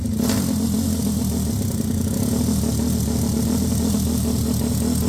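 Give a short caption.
Newly built, over-300cc, 70 mm-bore single-cylinder four-stroke engine of a modified Honda CG/Titan-based motorcycle running on its first start, throttle worked by hand. It runs loud and steady.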